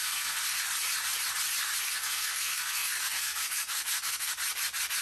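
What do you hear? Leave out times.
A disc brake pad rubbed by hand face-down on sandpaper in rapid back-and-forth strokes, a steady rhythmic scratching, sanding a little off the pad's friction surface so the stock caliper will clear the thicker rotor.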